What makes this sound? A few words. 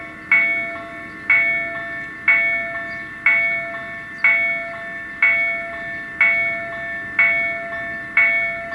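crossing bell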